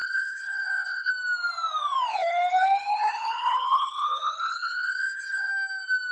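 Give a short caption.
Fire truck siren wailing.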